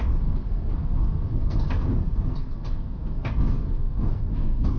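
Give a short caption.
Streetcar running along its rails: a steady low rumble with frequent sharp, irregular clicks and rattles.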